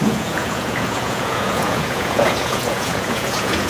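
Pork pieces frying in lard in a large tacho over a wood fire: a steady sizzle with many small pops and crackles, a faint "chiadinha" that shows the batch still holds some moisture and is not quite done.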